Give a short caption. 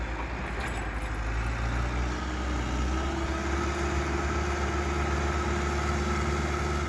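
Caterpillar 434E backhoe loader's diesel engine running under load while the front bucket pushes earth, with scattered sharp clicks and knocks in the first part.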